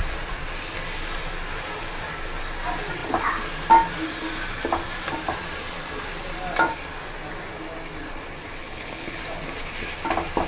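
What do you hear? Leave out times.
Chopped onions and tomatoes sautéing in oil in an aluminium pressure cooker, sizzling steadily, while a wooden spatula stirs them with scattered scrapes and taps against the pot.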